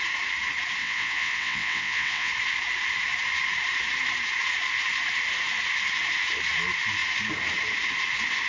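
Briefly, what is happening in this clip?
Steady chorus of insects: an unbroken high buzz.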